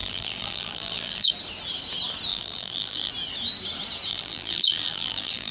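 A chorus of many caged songbirds singing at once, overlapping high chirps and trills. Twice, about one and a half seconds in and again near five seconds, a loud sharp note slides steeply downward.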